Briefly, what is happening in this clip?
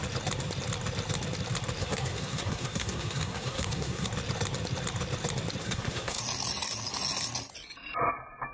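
Model radial engine being turned over without fuel to test its clearances and timing, its valve train and gears clattering in a rapid, steady stream of clicks that slowly fades.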